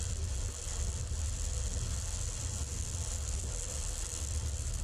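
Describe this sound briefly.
Wind buffeting the microphone as a steady low rumble with a high hiss, and a faint steady hum under it.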